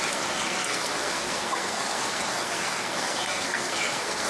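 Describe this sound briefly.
Soft, light rain falling steadily: an even hiss with scattered drop ticks. Faint bird chirps come and go through it.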